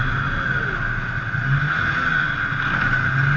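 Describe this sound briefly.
Snowmobile running as it rides along, with a steady high whine over the engine note.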